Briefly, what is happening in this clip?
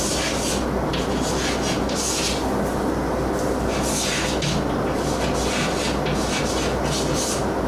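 Soft scratching and rubbing strokes at irregular intervals, over a low steady hum.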